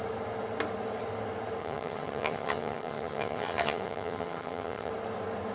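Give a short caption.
Steady mechanical hum, like a fan running.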